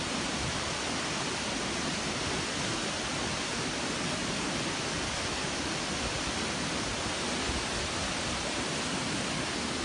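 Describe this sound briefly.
Muddy flash-flood water pouring over rock ledges as a waterfall, a steady rushing roar.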